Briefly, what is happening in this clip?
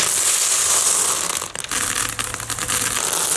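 Dry elbow macaroni pouring out of a plastic packet onto a plate.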